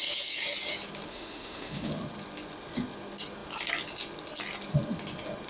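Strips of raw beef sizzling as they are laid into hot oil in a nonstick frying pan. A burst of sizzle at the start fades after about a second to faint crackling with a few soft knocks, then flares up again near the end as more beef goes in.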